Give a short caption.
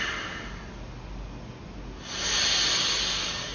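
A person breathing forcefully through the nose with one nostril pressed shut by a finger, doing one round of pranayama breathing.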